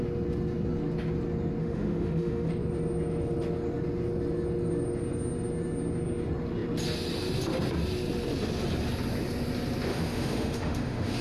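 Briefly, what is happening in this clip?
City bus interior: steady drivetrain hum with a level whine.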